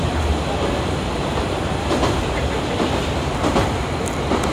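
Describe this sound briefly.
Passenger train running steadily, heard from inside the car: a constant rumble of wheels and running gear, with an occasional sharp click of the wheels over the track several times.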